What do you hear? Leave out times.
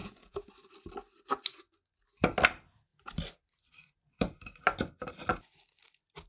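Old wooden staves of a Frost King ice cream maker's tub being pried and knocked apart: a run of wooden knocks, cracks and scraping.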